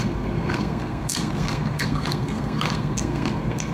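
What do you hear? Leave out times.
Close-up mouth sounds of a person biting and chewing crispy deep-fried pork hock skin (lechon kawali). The skin crunches in many short, irregular crackles throughout.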